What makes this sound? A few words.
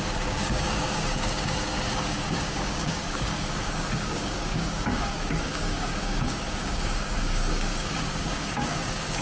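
frying onions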